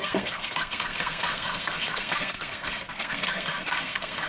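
Wire whisk beating an olive oil, vinegar and mustard marinade in a bowl: a steady swishing of the wires through the liquid.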